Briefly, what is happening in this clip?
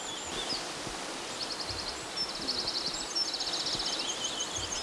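Outdoor ambience with birds singing.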